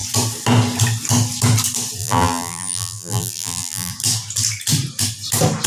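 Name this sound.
mortar and pestle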